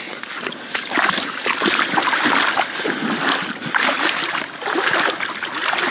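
Shallow sea water splashing and sloshing at the shoreline in irregular bursts, with sharper splashes about a second in and again near four seconds.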